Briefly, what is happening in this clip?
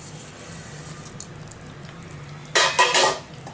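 Cracked wheat rava hissing as it pours from a metal bowl into a pot of boiling water.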